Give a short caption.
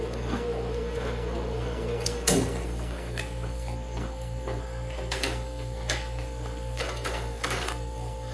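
Eating sounds: a man chewing crispy deep-fried seafood and handling pieces on a metal sheet pan, with scattered clicks and taps.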